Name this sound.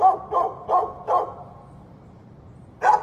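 dog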